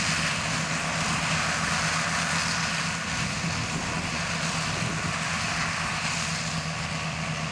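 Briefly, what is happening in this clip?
Fiat 780 tractor's diesel engine running steadily under load while a rear-mounted flail mulcher shreds dry corn stalks.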